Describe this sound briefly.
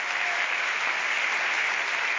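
Large audience applauding steadily.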